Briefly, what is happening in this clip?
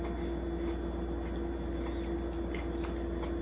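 Metal knife and fork scraping and clinking on a plate while cutting a Pop-Tart.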